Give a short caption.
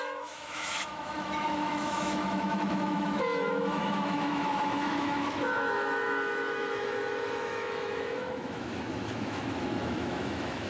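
Norfolk Southern diesel locomotive's air horn sounding its chord in the grade-crossing pattern: two long blasts, a short one and a long one.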